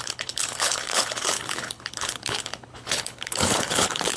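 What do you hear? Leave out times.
Clear plastic parts bag from a Lego set crinkling and rustling as it is handled and opened to get at the pieces.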